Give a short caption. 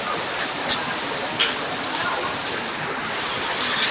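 Steady hiss of rain falling, with a few faint, distant shouts and calls scattered through it.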